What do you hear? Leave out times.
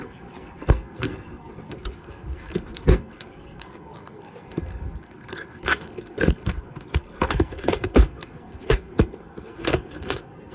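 Hands handling a plastic VHS clamshell case.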